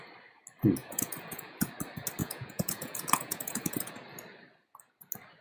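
Typing on a computer keyboard: a quick run of keystrokes from about a second in until about four and a half seconds, then a few separate key presses near the end.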